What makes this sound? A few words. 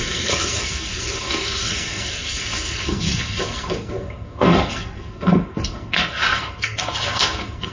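sink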